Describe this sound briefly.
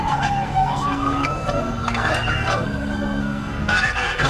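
An emergency vehicle siren wailing.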